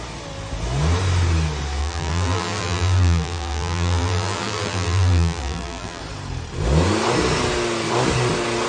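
Volkswagen Golf R Mk7's EA888 2.0-litre turbocharged four-cylinder engine, on its stock intake and filter, revved in repeated quick blips of about a second each, heard at the open engine bay. About six seconds in there is a cut, and further revs follow.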